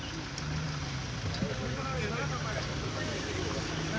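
A vehicle engine idling with a steady low hum, with faint voices in the background.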